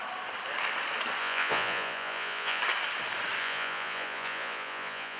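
Applause, holding steady with a few louder swells.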